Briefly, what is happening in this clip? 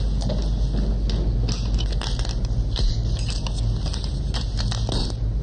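Handling noise from a camera being worked and set on a tripod: irregular small clicks, knocks and rustles.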